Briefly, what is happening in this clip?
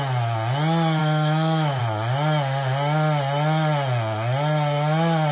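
Two-stroke chainsaw cutting into the trunk of a large tree.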